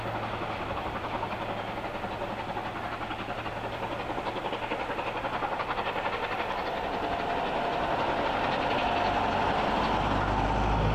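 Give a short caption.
A steam train running along the line.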